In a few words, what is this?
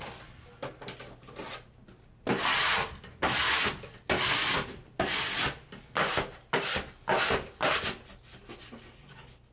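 wallpaper smoothing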